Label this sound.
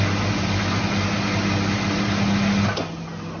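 drain pump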